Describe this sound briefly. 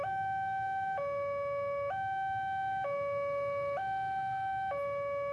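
Railway level-crossing warning alarm sounding a steady two-note high-low tone over and over, signalling an approaching train while the barrier is down. A low rumble of waiting traffic runs underneath.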